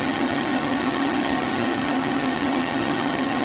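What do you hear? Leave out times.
Steady machinery hum: two low, unchanging tones over an even hiss.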